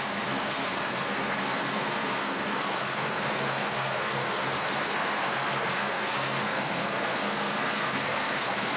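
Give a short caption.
Steady helicopter engine and rotor noise on an aerial camera's live feed: an even rushing with a constant low hum and no breaks.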